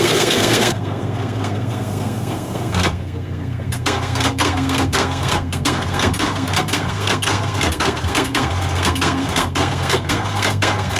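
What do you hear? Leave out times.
Shoe-repair sole-stitching machine running over a steady motor hum, its needle making rapid, regular clicking strokes as a sole is fed through.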